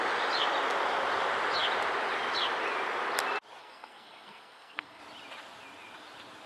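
Outdoor ambience: a steady rush of background noise with a bird chirping repeatedly, short falling notes about once a second. Just before three and a half seconds in it cuts abruptly to a much quieter background with faint bird calls and a few sharp clicks.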